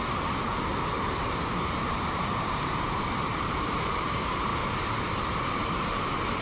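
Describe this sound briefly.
Bridal Veil Falls at Niagara pouring close by: a loud, steady rush of falling water that never lets up.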